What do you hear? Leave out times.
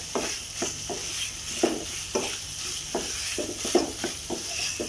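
A spatula scraping and knocking against the pan in irregular strokes as chicken pieces in thick pepper masala are stirred, over a steady sizzle of the chicken frying.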